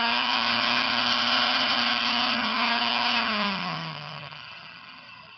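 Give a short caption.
Loud exhausts of modified vehicles, each revved up and held at steady high revs for a sound-level meter reading.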